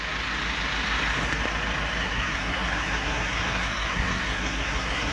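Engine of a drain-jetting machine running steadily, with an even low throb.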